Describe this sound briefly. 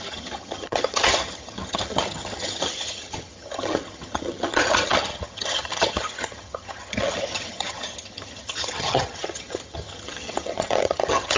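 Plastic shrink-wrap and foil card-pack wrappers crinkling and tearing as boxes of trading cards are opened by hand, in irregular bursts with short pauses, and a few light taps.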